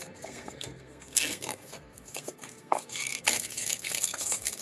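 Clear plastic shrink-wrap being peeled off a small cardboard box and crumpled in the hands: irregular crinkling and crackling, getting louder and denser about one and a half seconds in.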